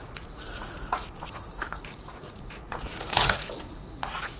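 Garlic cloves being cracked under a chef's knife on a plastic cutting board: faint rustles of papery skin and light taps, with one louder crunch about three and a half seconds in.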